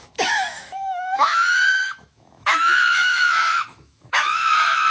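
A pug screaming in three long, high-pitched cries, each over a second, the first rising in pitch.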